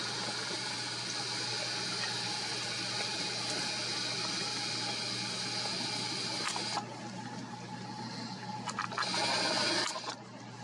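Steady whirring hiss from a Nikon P1000 camera's zoom lens motor, picked up by its own microphone, broken by two sharp clicks about six and ten seconds in, with quieter stretches after each.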